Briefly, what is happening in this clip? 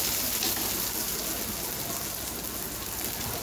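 Chopped shallots, green chillies and cumin sizzling in oil on a flat dosa pan while being fried for a dal tempering, with the steel spatula clicking against the pan now and then as it stirs.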